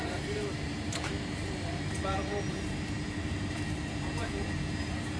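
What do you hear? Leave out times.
A steady low mechanical rumble runs throughout, with faint voices talking in the background.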